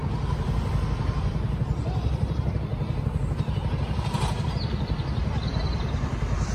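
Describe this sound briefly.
Outdoor ambience: a steady low rumble with a few faint clicks.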